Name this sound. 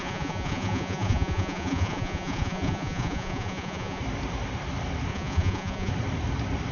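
rain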